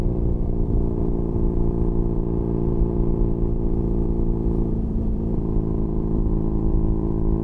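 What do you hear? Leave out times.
BMW R nineT Pure's boxer twin running through a Competition Werkes slip-on exhaust with a 1.5-inch dB killer, heard on board at steady cruising revs.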